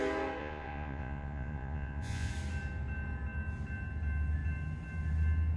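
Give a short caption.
Approaching diesel train with a low rumble.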